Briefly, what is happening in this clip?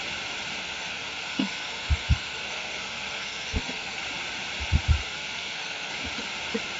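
Steady microphone hiss with scattered soft, low thumps at irregular intervals, from handling the mouse and keyboard at the desk.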